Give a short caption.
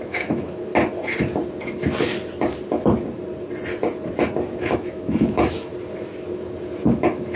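Scissors cutting through denim.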